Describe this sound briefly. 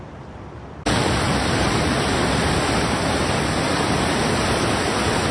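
Typhoon wind and rain noise, heavy wind on the microphone, in several clips that change abruptly.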